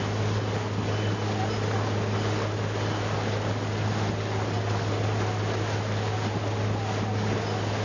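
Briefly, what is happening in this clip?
A boat's engine running steadily under way, a deep even drone, over the constant rush of water churning in the wake alongside.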